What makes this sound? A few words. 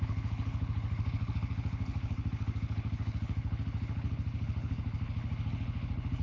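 ATV engine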